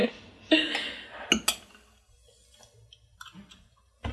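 Laughter trailing off, then spoons clicking against glass dessert dishes and quiet eating sounds as the peach jello salad is tasted, with a sharper knock near the end.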